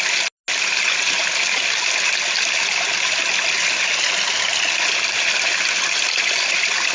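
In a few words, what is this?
running water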